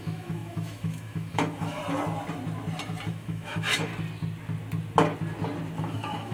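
Metal slotted spoon scraping and clinking against a plate as fried okra is pushed off it: a few sharp clinks spread over several seconds, with a steady low hum underneath.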